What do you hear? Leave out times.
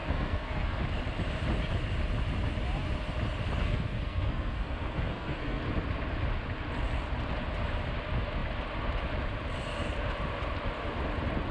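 A mountain bike ridden fast over an off-road trail: steady wind rush on the microphone, with tyre noise and the bike rattling over the ground.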